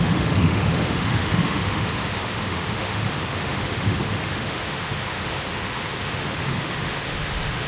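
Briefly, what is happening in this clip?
Steady rain with thunder.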